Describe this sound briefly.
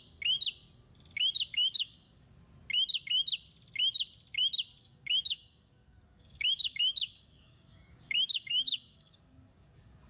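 A prenjak (prinia) calling.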